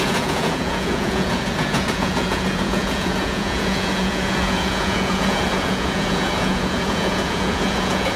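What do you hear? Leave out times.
Freight train of open-top hopper cars rolling past close by: a steady rumble and clatter of steel wheels on the rails that holds level throughout.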